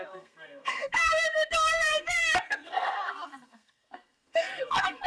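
A girl's high-pitched, warbling shriek of laughter lasting about a second and a half, with softer giggling around it, then another loud burst of laughter near the end.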